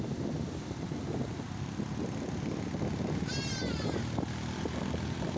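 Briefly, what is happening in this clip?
Street traffic.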